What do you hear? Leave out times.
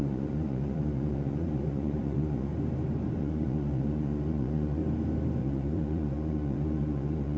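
Steady cabin noise inside a Southwest Boeing 737 in the climb after takeoff: the jet engines' low drone and the rush of air over the fuselage, with a few faint steady tones on top.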